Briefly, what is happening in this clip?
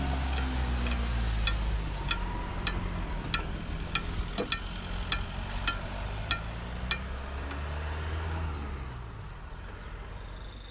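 Cars driving over the level crossing.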